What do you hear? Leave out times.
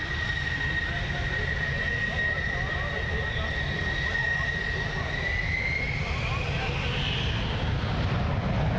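F-16 fighter's jet engine holding a steady high whine on the runway.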